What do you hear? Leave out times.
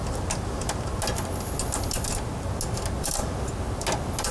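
Small, irregular metal clicks and ticks as the little screws are put back in and turned down on an embroidery machine's cap driver, over a low steady hum.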